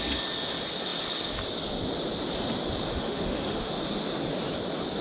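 Steady, even rush of a stream's flowing water.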